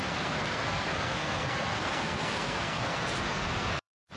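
Steady rushing wind with a shifting low rumble on the microphone. The sound cuts out completely for a moment about four seconds in, then resumes.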